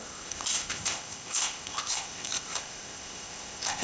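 A person biting and chewing a dry flax-and-buckwheat crispbread close to the microphone. Irregular crisp crunches come about twice a second, then die away, with one last crunch near the end.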